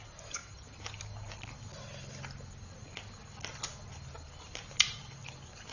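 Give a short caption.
Close-up sounds of eating and handling food in a ceramic bowl.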